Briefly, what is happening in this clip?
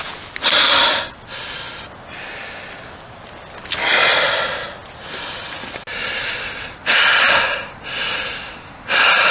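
A person breathing hard.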